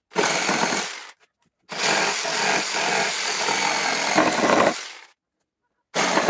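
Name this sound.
power saw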